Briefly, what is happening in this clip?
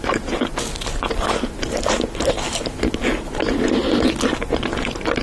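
Close-miked eating sounds: a strawberry and a pink macaron being bitten into and chewed.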